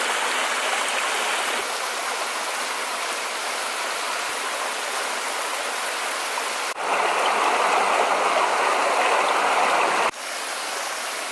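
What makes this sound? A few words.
stream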